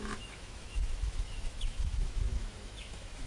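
Low, uneven rumbling gusts from wind buffeting the microphone, loudest through the middle. Short, faint high bird chirps sound a few times over it.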